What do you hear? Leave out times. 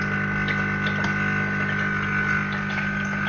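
Wingkin Retro 210 espresso machine's pump running steadily while brewing a shot, an even hum with the espresso flowing into the glass.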